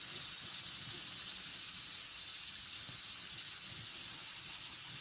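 Refrigerant hissing out of a Jeep Liberty's air-conditioning system as the charged system is vented through a service port: a loud, steady, high hiss.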